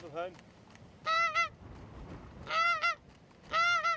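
Goose honking: three loud two-note honks, the first about a second in and the others about a second apart, over a quiet background.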